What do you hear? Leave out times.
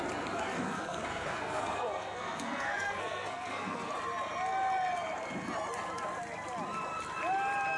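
Spectators on the riverbank shouting and cheering a passing rowing eight, many voices overlapping.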